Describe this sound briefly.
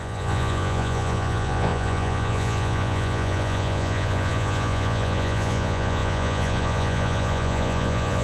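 Tractor engine sound, running steadily at idle, laid over toy tractor footage.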